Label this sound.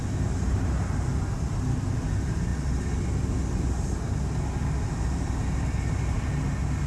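cruise ship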